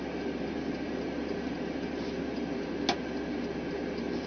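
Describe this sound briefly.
RV kitchen-sink water pump running with a steady drone, fed through a corroded wire connection that the owner blames for inconsistent current.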